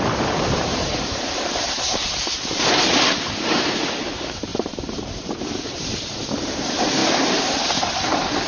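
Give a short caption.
Wind buffeting the microphone while skiing downhill, with skis hissing over the snow, the rush surging louder a few times.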